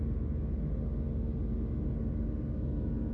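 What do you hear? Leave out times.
Jet airliner cabin noise in flight: the steady drone of the wing-mounted jet engines and rushing air, with several steady low hums running through it.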